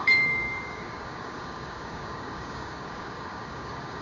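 A single short ding just after the start: a brief lower note, then a higher ringing tone that fades within about a second.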